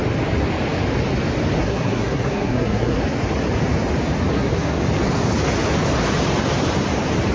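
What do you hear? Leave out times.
Ocean surf breaking and washing up a flat sandy beach.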